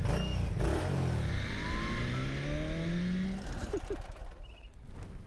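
Motorcycle engine accelerating, its pitch climbing steadily for about three seconds before fading away.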